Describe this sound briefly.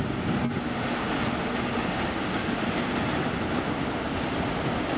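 Train rolling along the rails, a steady loud clatter of wheels and rolling stock.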